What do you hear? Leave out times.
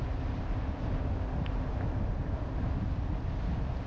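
Steady wind rumble on the microphone of a camera riding on a moving mountain bike, with the hiss of tyres rolling over a gravel path.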